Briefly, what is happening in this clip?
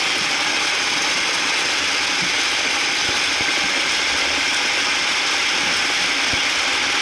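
Heavy rain drumming steadily on a vehicle's roof and windshield, heard from inside the vehicle as a dense, even rattle of drops.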